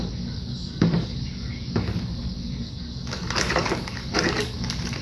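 A few light knocks of plastic toy pieces and Play-Doh tubs handled on a plastic table. From about three seconds in, a thin plastic bag of toy parts crinkles as it is handled, over a low steady hum.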